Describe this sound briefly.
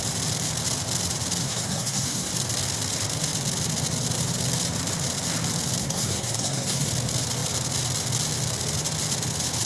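Handheld Black Cat Neon sparklers burning with a steady fizzing hiss, over a low steady hum.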